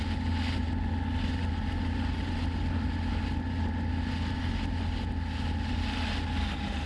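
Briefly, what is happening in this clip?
Suzuki Inazuma GW250's parallel-twin engine running steadily as the motorcycle rides along, with road and wind noise.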